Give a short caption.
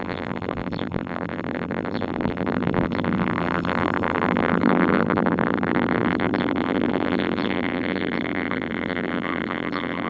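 A vehicle passing by.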